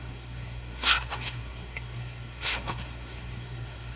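Printed game cards being flipped through by hand, a card sliding off the front of the deck with a soft swish twice, over a faint low hum.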